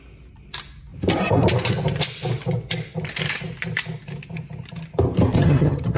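Hard plastic tool case being slid and turned on a wooden workbench: a low scraping rumble broken by knocks and clicks of handling, with louder knocks near the end.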